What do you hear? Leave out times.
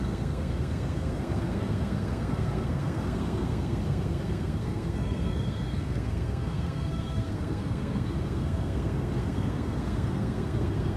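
Helicopter in flight: a steady, loud rumble of engine and rotor, with a faint steady high whine above it.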